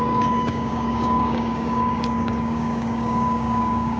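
Truck-mounted concrete boom pump running steadily while its boom is raised, a constant engine hum with a thin steady whine over it and a few faint ticks.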